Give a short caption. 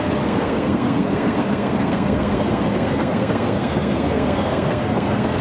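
Freight train's autorack cars rolling past on steel rails: a steady, loud rumble and clatter of wheels.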